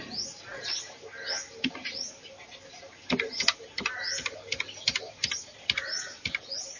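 A bird chirps over and over in short rising chirps, about two a second. Through the second half, the keys of a Flying Fox mini keyboard click one at a time as a row of digits is typed, about eight keystrokes in all.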